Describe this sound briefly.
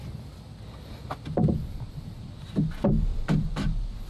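Hammer striking the wooden 2x4 framing of a stud wall: a few scattered knocks.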